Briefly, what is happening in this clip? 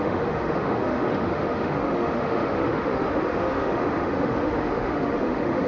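Kobe Electric Railway 3000 series electric train running, heard from the driver's cab.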